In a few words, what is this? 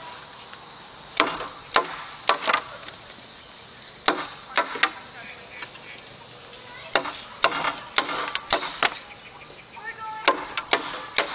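wood striking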